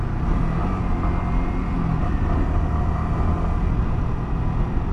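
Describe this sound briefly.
Yamaha R15 motorcycle's single-cylinder engine running at road speed with steady wind noise, dropping in pitch as the bike slows into traffic.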